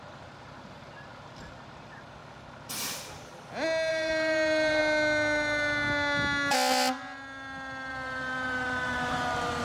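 Fire engine leaving the station on a call. A short hiss is followed by a long, loud horn-like tone of about three seconds, a second hiss, and then a siren whose pitch sinks slowly before breaking into quick rising and falling wails near the end.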